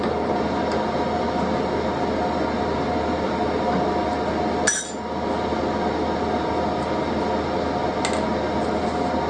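Workshop heater running steadily, a constant whirring hum with a few fixed tones. About four and a half seconds in comes a single short metallic clink.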